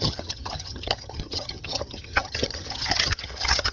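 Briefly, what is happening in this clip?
German Shepherd chewing and tearing at roasted meat on the bone, picked up close by a small microphone: dense, irregular wet chewing, crunching and crackling.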